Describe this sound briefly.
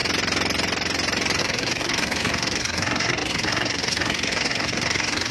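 Tow boat's engine running steadily at speed under way, mixed with the rush of water and spray.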